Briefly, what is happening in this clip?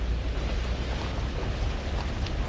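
Vehicle driving slowly on a gravel road, heard from inside.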